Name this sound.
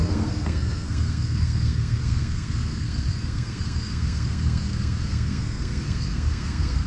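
cricket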